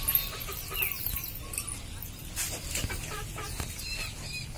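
Chickens clucking, with a couple of short sharp clicks about two and a half seconds in.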